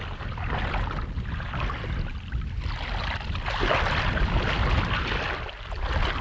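Shallow water sloshing and splashing around a person wading, an uneven rushing that swells and eases, over a low rumble.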